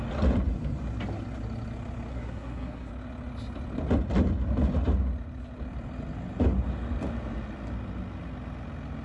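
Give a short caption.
Mack LR front-loader garbage truck's diesel engine revving up and down to drive the hydraulic lift arms while a steel dumpster is held over the hopper and shaken.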